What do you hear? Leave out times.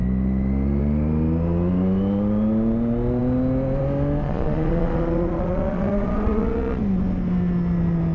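Sport motorcycle engine catching from the starter and running at idle.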